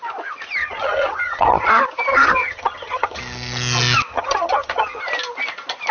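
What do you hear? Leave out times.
Chicken clucking.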